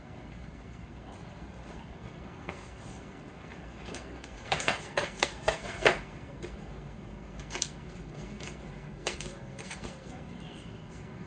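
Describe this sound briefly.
Plastic wrapping crinkling and rustling in bursts as a tablet keyboard cover is handled and unwrapped, with scattered clicks and taps from the cover.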